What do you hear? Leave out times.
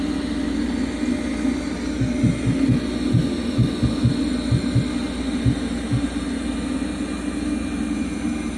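Roborock Q Revo robot vacuum running on carpet, a steady motor and fan hum.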